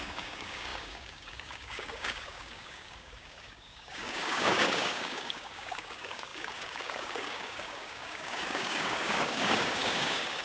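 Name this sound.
ocean waves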